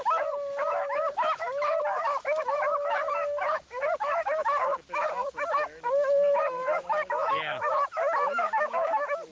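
A pack of beagles baying in full cry on a rabbit's trail: many overlapping long bawls mixed with shorter choppy barks, running without a break.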